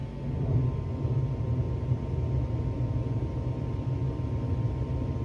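An older furnace's blower starting with a click and then running with a steady low hum. The sound cuts off abruptly near the end.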